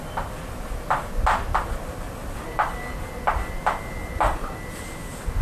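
Chalk writing on a blackboard: a string of light, sharp taps and short strokes, irregularly spaced, as a word is written.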